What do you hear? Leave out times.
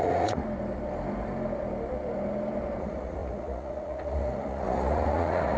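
UAZ off-roader's engine revving under load while it crawls through a muddy rut.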